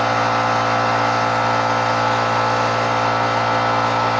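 Handheld propane torch burning steadily: an even, unbroken rush of flame with a constant hum underneath.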